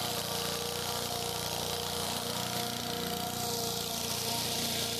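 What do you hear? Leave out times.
Honda HRU216 self-propelled mower's single-cylinder engine running steadily under load as it cuts overgrown grass and weeds with its swing blades.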